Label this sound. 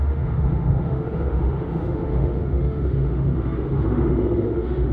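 airplane engine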